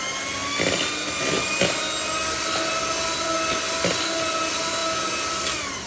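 Electric hand mixer beating cake batter: its motor whine climbs to speed at the start, then runs steadily with a few knocks. About five and a half seconds in it winds down as it is switched off.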